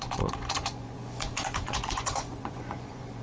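Computer keyboard keystrokes in two quick bursts, one at the start and another a second in, stopping before two and a half seconds in.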